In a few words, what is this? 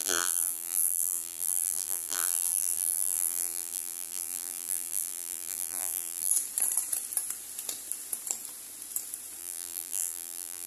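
fork on pan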